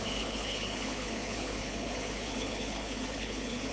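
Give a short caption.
Diesel engine of a compact crawler excavator running steadily under load while it digs a trench.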